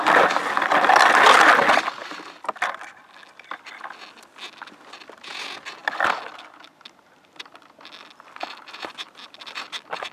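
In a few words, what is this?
drone crash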